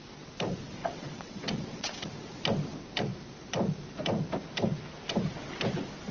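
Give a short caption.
Hammer blows on the timber of a wooden boat hull under construction.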